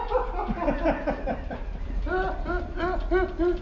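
Two men laughing heartily, ending in a run of about six quick 'ha' pulses roughly four a second, over a steady low hum.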